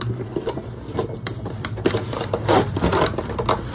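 Metal zipper on a stiff leather bag being unzipped in short, uneven pulls: a run of small clicks, with a denser rasp about two and a half seconds in, along with the knocks of the bag being handled.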